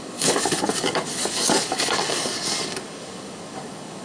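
A folded paper sheet being unfolded and handled: a run of crisp paper rustles and crinkles that stops about three seconds in.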